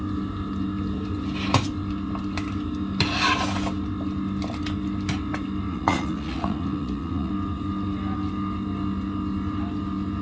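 Metal spoon and ladle working thick rice pudding in a stainless steel pot: a couple of sharp clinks against the pan and a short scrape about three and a half seconds in. A steady low hum runs underneath.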